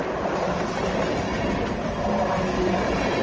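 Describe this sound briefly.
Freight train cars rolling past through a curve: a steady loud rumble and clatter of steel wheels on rail, with short high wheel squeals coming and going.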